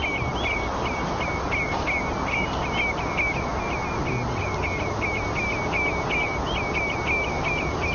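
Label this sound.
chirping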